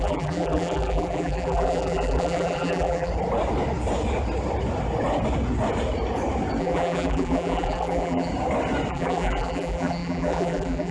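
Tokaido Line E233-series and E231-series electric commuter train pulling out and running past. Its wheels rumble on the rails in a loud, steady noise that eases slightly near the end.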